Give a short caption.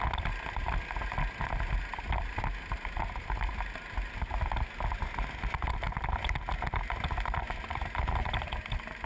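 Go-kart engine running under load through a lap, swelling and easing off as the driver accelerates and slows for corners, heard from a camera on the kart, with heavy wind buffeting on the microphone.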